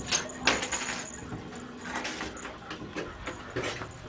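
A kitten's claws and paws scrabbling and skittering on the slick surface of a dry bathtub as it dashes about: irregular quick clicks and scrapes, busiest in the first second and a half, then more scattered.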